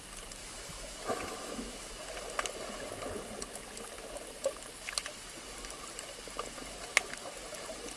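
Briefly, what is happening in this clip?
Underwater ambience heard by a submerged camera.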